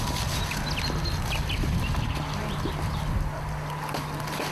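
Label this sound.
ambience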